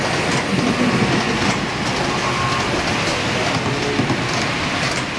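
H0m-scale model freight train rolling along its track: a steady rushing noise from the wheels on the rails, with scattered faint clicks.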